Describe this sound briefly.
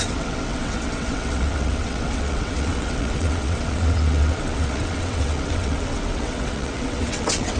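Steady low rumble of a vehicle running.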